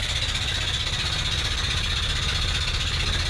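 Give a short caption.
A wooden motorboat's engine running steadily under way, a low, fast pulsing rumble, with a steady hiss of wind and water rushing past the hull.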